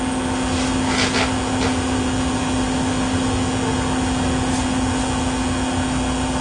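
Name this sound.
electrical hum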